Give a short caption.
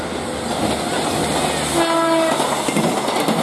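Passenger trains running through on the rails, with the rumble of wheels and engines and several blasts of the train horn.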